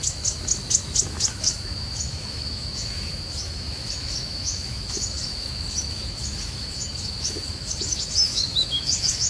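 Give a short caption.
Outdoor garden ambience: small birds chirping and trilling in quick rapid series over a steady high-pitched insect drone.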